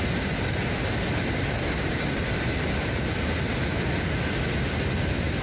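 Steady rushing roar of the Rhine Falls, a broad even noise of falling and churning water with no break in it.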